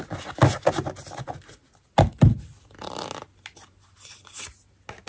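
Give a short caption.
Tarot cards being shuffled by hand.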